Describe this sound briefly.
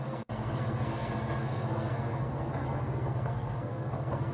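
Vossloh Euro 3200 diesel-electric locomotive's twelve-cylinder EMD 710 engine pulling a passenger train away under power: a steady low drone that slowly fades as the train draws off into the distance.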